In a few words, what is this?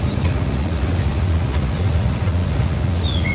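bird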